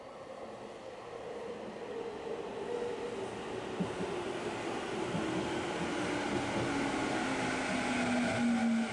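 Electric commuter train coming into a station under braking, its VVVF inverter and traction motors whining in several tones that slowly fall in pitch as it slows, over wheel and running noise that grows louder.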